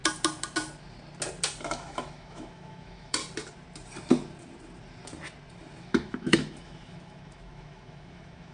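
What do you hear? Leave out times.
Clinks, scrapes and knocks of an electric meat grinder's bowl, blade and lid being handled, with chopped greens stirred in the bowl with a wooden skewer.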